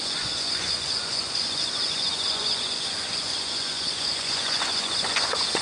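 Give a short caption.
Steady high-pitched trilling of insects.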